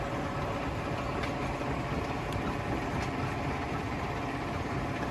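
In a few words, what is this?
jaw crusher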